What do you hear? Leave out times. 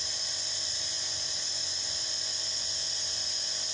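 Car engine running steadily during an engine flush, with a loud, steady high hiss over its hum.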